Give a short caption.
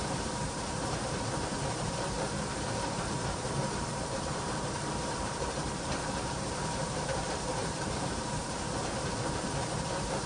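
Stone crushing and screening plant running: the steady mechanical din of crushers, vibrating screens and belt conveyors handling crushed stone.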